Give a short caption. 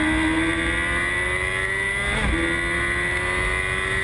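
Honda CBR1000RR's inline-four engine heard onboard at track speed.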